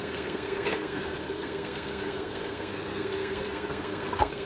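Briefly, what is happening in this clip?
Whole fish deep-frying in hot oil in a steel pot: a steady, dense crackling sizzle.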